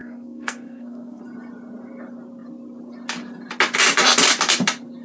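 A paintbrush worked hard against the palette, about a second of rapid, loud, scratchy scrubbing, preceded by two sharp clicks. A steady low hum runs underneath.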